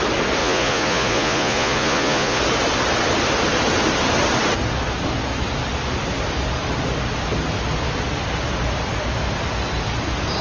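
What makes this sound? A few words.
waterfall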